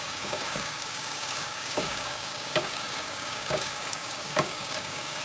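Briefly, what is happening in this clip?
Mixed vegetables frying in olive oil in a pan, a steady sizzle.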